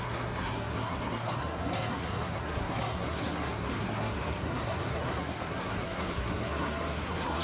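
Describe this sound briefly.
Diesel engine of heavy earthmoving machinery running steadily.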